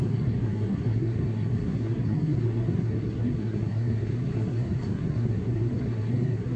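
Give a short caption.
Steady cabin noise of a Boeing 787-8 airliner in flight: a deep, even drone of engines and rushing air, with faint steady whine tones above it.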